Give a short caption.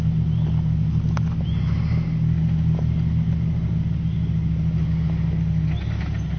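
Jeep Wrangler TJ engine running steadily under load as it crawls up a steep, rutted dirt hill.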